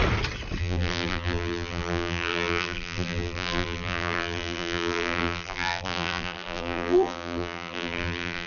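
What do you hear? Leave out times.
Mountain bike rolling fast down a dirt singletrack.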